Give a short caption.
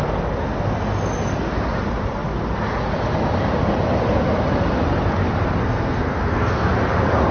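Heavy trucks and cars driving past on a road, with diesel engines and tyre noise.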